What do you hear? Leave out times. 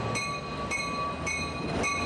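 EMD F59PHI diesel locomotive arriving on a passenger train: a short blast of its multi-chime horn.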